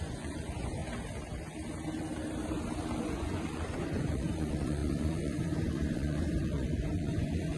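Motorcycle engine running at road speed under wind rush, heard from the rider's own bike with a second motorcycle alongside; the engine note is steady and grows louder about halfway through.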